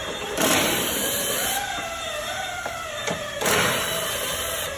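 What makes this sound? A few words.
tool clunks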